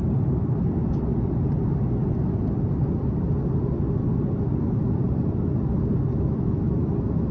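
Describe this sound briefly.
Steady low drone inside the cabin of an Airbus A330 from its jet engines, even and unchanging.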